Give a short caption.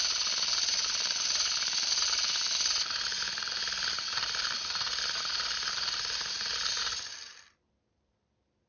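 Miniature wire whisk beating a batter fast in a small ceramic bowl.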